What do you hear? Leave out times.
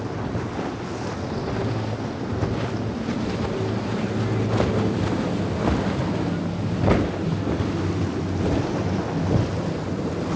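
Outboard-powered center-console boats running at speed through choppy water.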